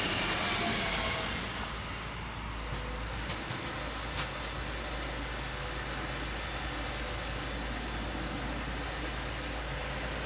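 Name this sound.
train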